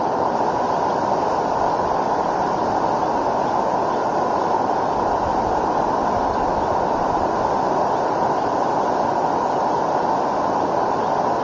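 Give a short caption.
Steady loud rushing of a fast river flowing past the bank, an even, unbroken noise.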